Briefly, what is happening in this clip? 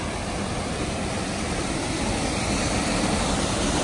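Rushing white water of a mountain creek cascading over rocks.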